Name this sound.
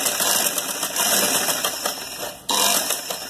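sewing machine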